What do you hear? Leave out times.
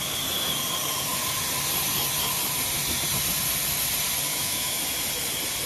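Pressure washer running: the steady hiss of the water jet spraying against a car's door panels and windows over the steady hum of the pump.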